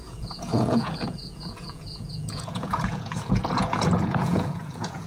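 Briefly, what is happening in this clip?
Water gurgling and sloshing in the clogged spin-dryer drain of a twin-tub washing machine as a finger probes and clears the hole, with a couple of sharp knocks. The drain is blocked by a piece of clothing.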